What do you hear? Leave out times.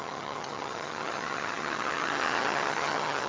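Truck engines running.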